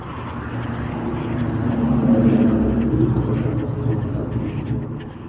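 A motor vehicle passing along the street, its engine and tyre noise building to a peak about two seconds in, then fading away.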